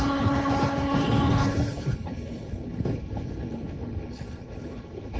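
Train horn sounding one long steady blast, ending about two seconds in. Underneath and after it, the coach's wheels rumble and clatter over the rail joints as the train runs.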